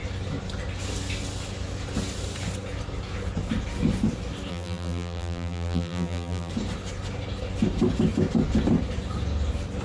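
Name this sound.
spray bottle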